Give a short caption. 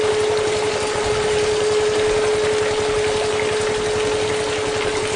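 Small DC motor water pump running with a steady, unwavering whine, driving jets of water that spray up against the underside of a toy tractor with a hissing splash.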